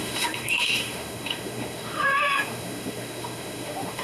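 A short, faint, high-pitched animal call, about two seconds in.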